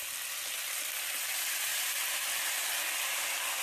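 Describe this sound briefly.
White wine poured into a hot skillet of sausage, vegetables and toasted rice on high heat, sizzling as it hits the pan: deglazing.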